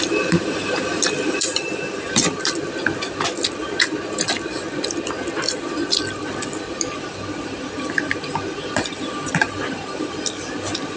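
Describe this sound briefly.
Someone eating noodles close to the microphone: wet, squishy chewing with many sharp, irregular clicks, over a steady faint hum.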